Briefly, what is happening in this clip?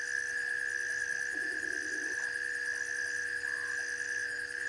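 Night chorus of frogs and insects.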